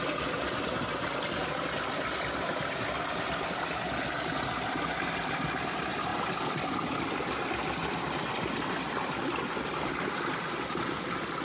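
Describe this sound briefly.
Flowing river water trickling and rushing steadily.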